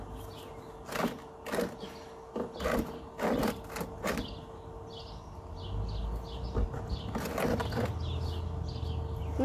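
Irregular clicks and knocks of plastic pool-pump fittings and hose being handled and fitted, about half a dozen, spread unevenly. A faint steady hum runs underneath.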